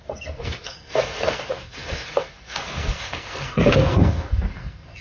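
Small screwdriver working a set screw in the side of a microphone body: scraping, small clicks and handling knocks, with a louder bump about four seconds in.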